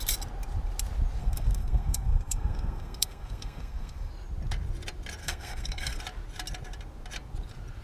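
Scattered light metal clicks and jangling as an aluminium folding pot grip is handled and clipped onto the rim of an aluminium saucepan, over a low, uneven rumble.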